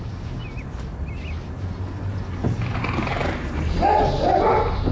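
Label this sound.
raccoon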